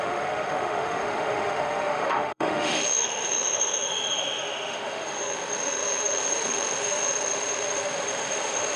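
Detroit Machine Tools FTL 320 CNC lathe running, its spindle turning the bar stock while a parting tool takes a turning cut. A high steady whine from the cut comes in about two and a half seconds in, just after a brief dropout, and holds until near the end.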